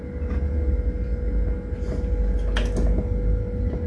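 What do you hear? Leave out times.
A steady humming tone over a low rumble.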